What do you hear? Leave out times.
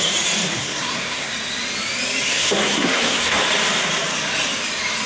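Electric motors of RC monster trucks whining at full throttle, with tyres hissing on a concrete floor.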